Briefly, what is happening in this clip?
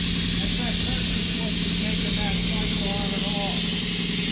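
Ship's engine-room starting air compressor running steadily and loud: a constant low hum under a hiss, with no change in speed or load.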